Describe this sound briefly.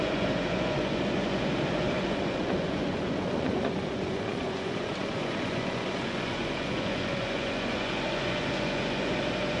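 A 4x4's engine running and its tyres on the road as it drives along a narrow country lane, heard from the vehicle's front grille: a steady rush of road noise with an engine note that slowly rises and falls with speed.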